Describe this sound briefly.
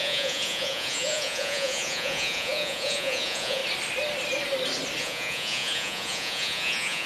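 A flock of common starlings chattering.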